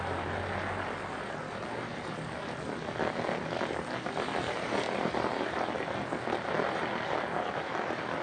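Heavy rain falling, a steady dense hiss, with the splashing steps of sandals on wet pavement. A low hum at the start dies away about half a second in.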